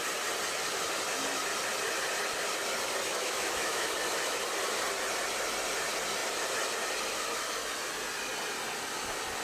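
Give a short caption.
Handheld hair dryer blowing steadily while drying hair.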